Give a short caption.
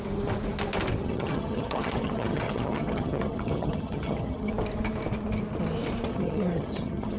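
A steady low mechanical hum.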